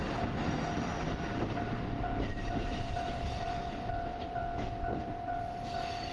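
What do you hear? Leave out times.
Japanese level-crossing alarm ringing in a steady, rapid pulse while a JR Wide View Nanki diesel limited express (KiHa 85 series railcars) runs past, its engines rumbling and wheels clacking over the rail joints.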